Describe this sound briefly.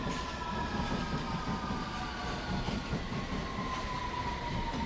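London Underground District line S7 Stock train at the platform, its traction motors whining in several tones over a steady rumble of wheels on rail.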